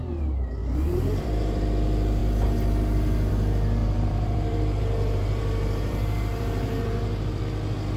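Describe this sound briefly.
Atlas 140 W wheel excavator's diesel engine running as the upper structure swings and the boom and bucket are worked.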